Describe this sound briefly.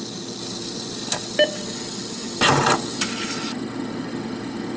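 ATM cash-dispensing sound.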